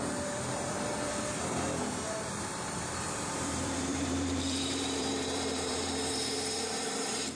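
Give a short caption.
Belt-driven sanding belt grinder running while a knife handle is ground against the belt: a steady rasping grind over the machine's hum, with the grinding breaking off briefly several times.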